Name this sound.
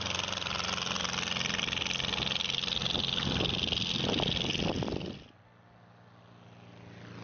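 airplane engine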